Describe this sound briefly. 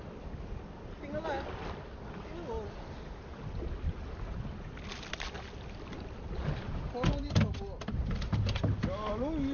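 Wind buffeting the microphone and sea water washing against the side of a boat, with people's voices at times and many short clicks and knocks from fishing gear and handling on deck.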